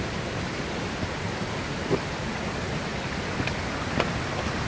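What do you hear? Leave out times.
Steady rush of a rocky mountain stream, with a few faint clicks along the way.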